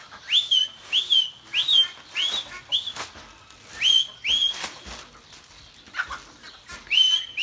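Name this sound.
bird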